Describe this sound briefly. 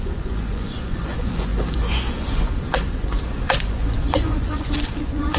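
A wooden stake beside a young tamarillo being knocked into the soil.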